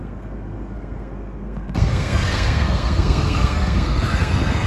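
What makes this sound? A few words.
pig barn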